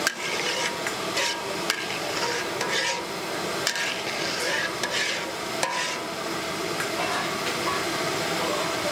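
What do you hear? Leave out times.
Pad thai stir-frying in a hot pan: a steady sizzle, with the cooking utensil repeatedly knocking and scraping against the metal pan.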